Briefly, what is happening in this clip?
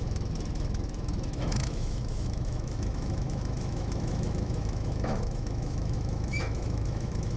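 Allis-Chalmers Model U tractor's four-cylinder engine running steadily as the tractor drives along, heard up close, with a few sharp clicks or rattles now and then.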